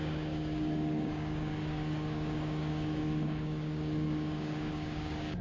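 A boat's outboard motor running steadily under way: a constant engine hum with a hiss of noise over it. It cuts off suddenly near the end.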